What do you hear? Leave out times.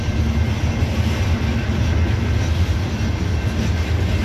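Freight train of CSX coal cars rolling past: a steady deep rumble of steel wheels on the rails.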